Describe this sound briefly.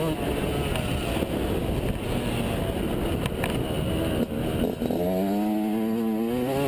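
Yamaha YZ125's two-stroke single-cylinder engine being ridden hard, revving up and down through the gears.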